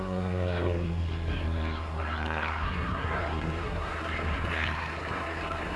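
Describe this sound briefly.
Van's RV-4 single-engine propeller plane flying aerobatics.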